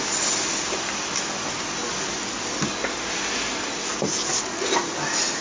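Steady background noise of a bar room, broken by a few short knocks about two and a half, three and a half and four and a half seconds in.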